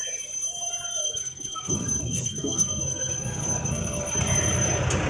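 Street traffic: a motor vehicle's engine and tyre noise comes in about two seconds in and grows steadily louder, over a steady high-pitched whine.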